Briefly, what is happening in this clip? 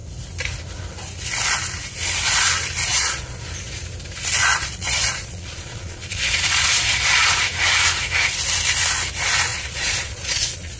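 Crumbled cornstarch pieces squeezed and crushed by hand: repeated bursts of crisp crunching and powdery rubbing, with a few quieter pauses between handfuls.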